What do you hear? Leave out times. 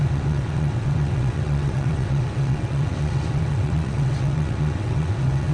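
A steady low background hum, with a few faint light taps of a palette knife dabbing paint on canvas.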